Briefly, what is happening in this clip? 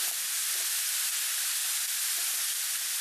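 Shallow river rapids rushing over rocks, a steady hiss of water, with faint sloshing as a wader-clad angler walks through the current.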